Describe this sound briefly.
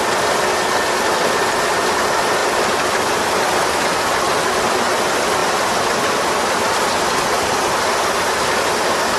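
Rice combine harvester running under load as it cuts and threshes rice, a loud, steady mechanical din with a faint high whine.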